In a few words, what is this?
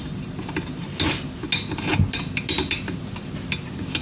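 hand tools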